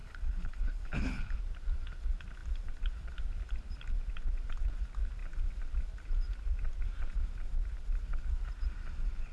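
Wind buffeting the microphone of an action camera carried by a running runner, a steady uneven rumble, with faint regular taps about three times a second from the runner's strides. A short voice call, falling in pitch, about a second in.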